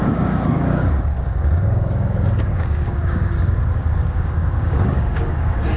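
Can-Am Renegade ATV's V-twin engine running hard under load as it climbs a steep slope, the engine note rising and falling with the throttle. A few sharp crackles come near the end.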